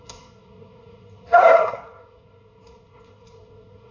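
A single short bark from a liver-and-white spaniel, about one and a half seconds in.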